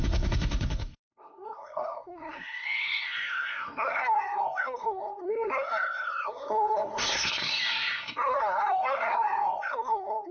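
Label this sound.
cat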